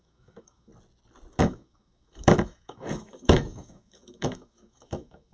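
A series of short knocks and thumps, about six over four seconds, with faint rustling between: craft materials such as a roll of deco mesh being handled and set down on a work table.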